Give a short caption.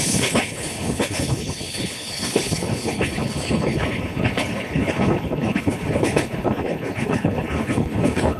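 Diva–Vasai Road MEMU electric train running at speed, heard from its open doorway: a continuous loud rattle and clickety-clack of wheels and coach.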